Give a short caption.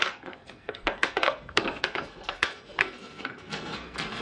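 Plastic and paper packaging being handled and torn open: a run of irregular sharp crackles and rustles with no steady rhythm.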